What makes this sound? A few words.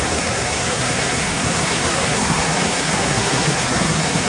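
van engine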